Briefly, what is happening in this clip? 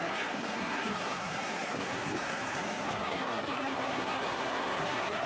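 Model trains running on an exhibition layout.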